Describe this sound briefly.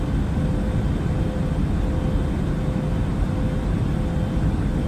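Airliner cabin noise: a steady, deep rush of air and engine noise with a faint steady hum above it.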